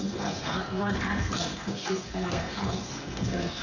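Two puppies play-wrestling, with short dog vocal noises; one brief louder sound comes about one and a half seconds in.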